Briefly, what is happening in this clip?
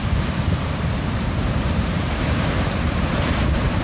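Heavy surf breaking and churning over rocks.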